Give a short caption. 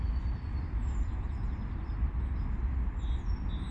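Spring birdsong: small songbirds repeat quick, high, downward-sliding notes throughout, and short clusters of clipped notes come now and then.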